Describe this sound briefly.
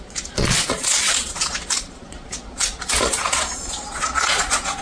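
Plastic-sleeved scrapbook die-cut packs crinkling and rustling as they are handled and sorted, with a few soft knocks as packs are set down on a wooden table.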